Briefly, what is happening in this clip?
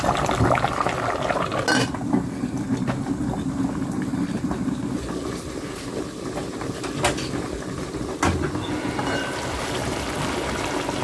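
A pot of pig head curry simmering with a steady bubbling, while a metal spoon stirring it clinks sharply against the aluminium pot now and then.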